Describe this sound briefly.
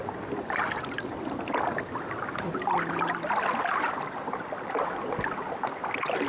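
Canoe paddling: wooden paddles dipping and pulling through the water in irregular strokes.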